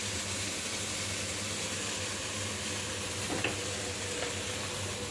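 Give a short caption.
Raw roti sizzling in a dry nonstick wok with no oil: a steady hiss that slowly fades.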